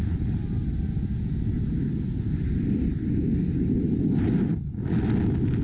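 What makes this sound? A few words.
wind noise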